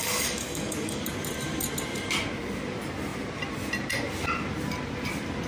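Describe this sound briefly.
Steel parts handled and clinking.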